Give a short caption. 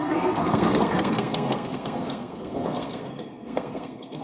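Electric dirt bike, a YZ85 converted to a 72 V, 8000 W hub motor run as a mid drive, riding past on a dirt trail: the running motor and drive with the tyres crackling over the dirt.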